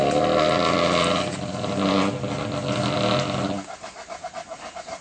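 Asian elephant giving a low, drawn-out rumble for about four seconds that rises in pitch as it begins and then cuts off. A quick, even pulsing follows near the end.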